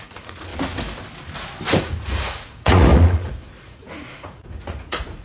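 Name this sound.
door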